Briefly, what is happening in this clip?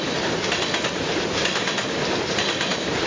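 Freight train of open-top hopper cars rolling past close by: a steady rumble of steel wheels on rail with a running clickety-clack of wheels over rail joints.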